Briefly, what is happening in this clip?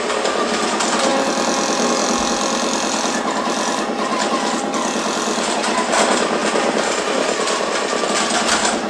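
Amplified buzzing and whirring of battery toy train motors played through loudspeakers as a dense, steady drone.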